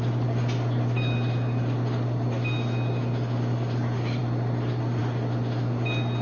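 Kitchen appliance keypad beeping three times as a timer is set, each beep short and high-pitched, over a steady low hum.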